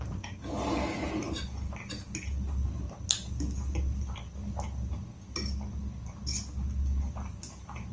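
Close-up eating sounds of instant noodles: chewing, and a metal fork working through the noodles on a glass plate, with a few sharp clinks of fork on glass, the loudest a little past two and a half seconds in.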